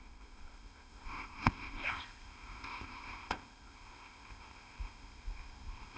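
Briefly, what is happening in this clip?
Irregular knocks, bumps and scrapes of a plastic kayak being handled and shifted on a pickup truck bed, with rubbing noise close to the microphone.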